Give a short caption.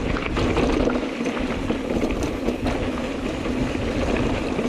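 Mountain bike being ridden on a dry dirt singletrack: a steady rush of tyre and bike noise with wind on the microphone.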